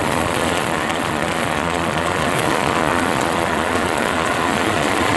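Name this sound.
ambient noise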